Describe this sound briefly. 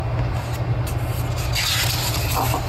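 Paper rustling as a paperback picture book is opened and its pages are turned, with a hand brushing across the pages in a few soft strokes. A steady low hum runs underneath.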